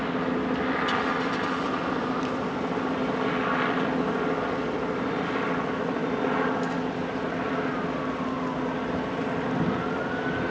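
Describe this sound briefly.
Emergency vehicle siren.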